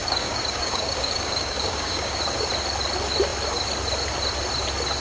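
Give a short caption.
Steady, high-pitched chorus of crickets trilling over the even rush of flowing river water.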